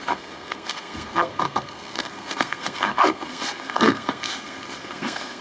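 Packed ballistic-nylon pouch being handled and zipped shut: irregular rustling and short zipper and fabric clicks, with one sharp click about three seconds in.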